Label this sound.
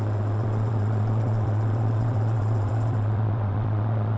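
airplane cabin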